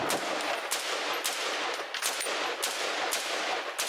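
Armalite AR-10 rifle in 7.62×51 mm / .308 firing a rapid string of semi-automatic shots, about two a second, each crack trailing off in echo.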